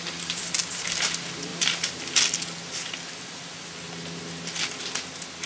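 Aerosol spray-paint can hissing in short strokes against a steel freight car, over a steady low hum.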